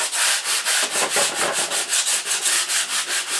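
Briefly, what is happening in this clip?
Sandpaper wrapped round a small wooden block, rubbed back and forth by hand along a flat groove in a carved walnut case.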